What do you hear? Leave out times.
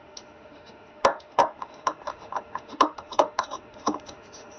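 A small screwdriver pushing and prying the old metal tuner bushings out of a Squier Mini guitar headstock: an irregular run of sharp clicks and light metallic clinks.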